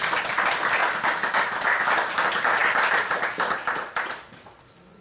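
Audience applauding: a dense patter of many hands clapping that dies away about four seconds in.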